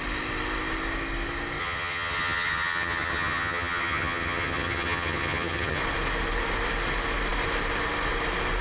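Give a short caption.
Motorcycle engine running on the move in traffic.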